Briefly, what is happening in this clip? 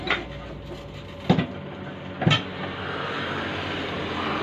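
Tyre lever clanking against the wheel rim as a car tyre's bead is levered onto the rim by hand: about a dozen sharp metallic knocks at irregular intervals, over a steady background hum.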